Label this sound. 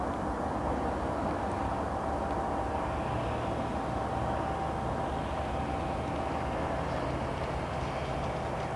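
background noise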